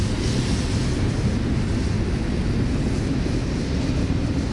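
Union Pacific double-stack container train rolling past: a steady rumble of the well cars running over the rails.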